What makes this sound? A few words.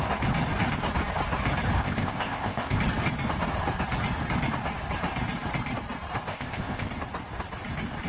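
train wheels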